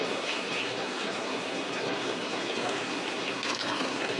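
Steady splashing of water running through live seafood tanks, with a few faint clicks near the end.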